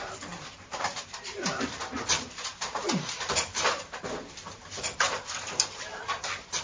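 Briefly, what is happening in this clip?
Wooden boards knocking and clattering against each other and the rack as lumber is pulled out and sorted, in irregular clusters of knocks, with a few short squeaks that drop in pitch.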